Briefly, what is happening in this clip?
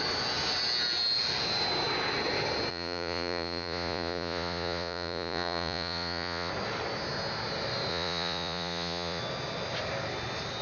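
ParkZone Ultra Micro Pole Cat RC plane in flight.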